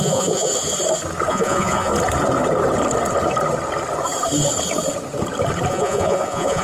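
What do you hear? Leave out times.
Underwater breathing through a snuba diver's regulator.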